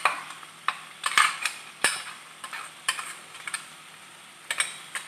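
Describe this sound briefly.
Wooden spatula stirring chicken and masala paste in a frying pan: irregular knocks and scrapes of wood against the pan over a faint sizzle.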